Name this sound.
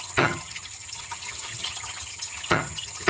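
water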